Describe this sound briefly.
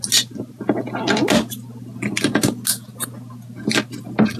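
Scissors cutting into a crunchy slime packed with small plastic beads, making irregular crunchy clicks and crackles, a few louder than the rest.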